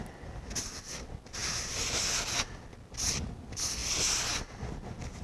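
A paper shop towel rubbing over an RC tire's sidewall and wheel in a few soft wiping strokes, wiping off and thinning the excess tire glue so that it dries faster.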